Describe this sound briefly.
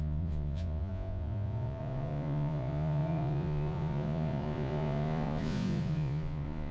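Turbocharged three-cylinder engine and aftermarket catalyst-downpipe exhaust of an Autozam AZ-1, heard while driving.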